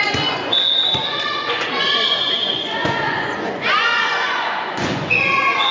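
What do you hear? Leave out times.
Girls' voices calling out and chattering over one another in an echoing gym, with a volleyball bouncing and thudding on the hardwood floor at intervals.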